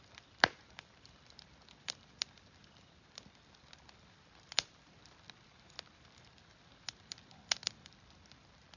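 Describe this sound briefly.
Wood fire in a fire pit crackling, with sharp pops scattered at irregular intervals over a faint low hiss.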